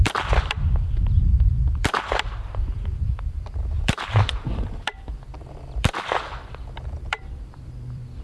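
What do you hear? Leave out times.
Smith & Wesson M&P 15-22 pistol, a semi-automatic .22 LR with an 8-inch barrel, firing about a dozen single, deliberate shots at uneven spacing.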